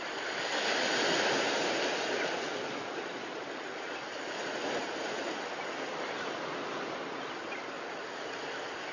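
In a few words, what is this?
ocean waves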